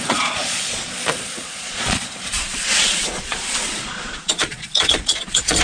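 Rustling and scattered clicks of someone moving about inside a van, ending in a quick run of sharp clicks and rattles about four and a half seconds in.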